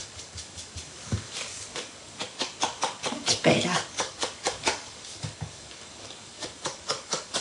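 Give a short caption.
Foam sponge dauber tapped on an ink pad and dabbed along the edges of a cardstock panel.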